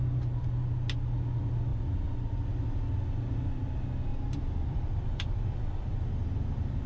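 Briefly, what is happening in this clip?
Western Star truck's diesel engine droning steadily as it drives, heard inside the cab, with a few brief sharp clicks.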